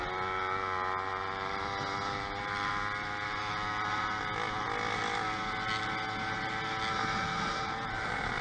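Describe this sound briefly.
Motorized bicycle's small engine running while riding.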